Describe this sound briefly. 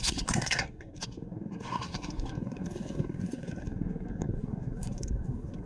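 Kitchen handling while seasoning a plate of raw fish.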